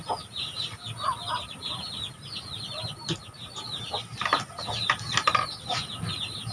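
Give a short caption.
Chickens in the background: a steady stream of rapid high chirps.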